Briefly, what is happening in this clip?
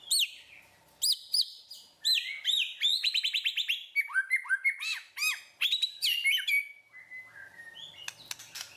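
White-rumped shama singing in the rapid 'trotol' style: quick runs of varied whistles, trills and sharp clicking notes in short phrases with brief pauses.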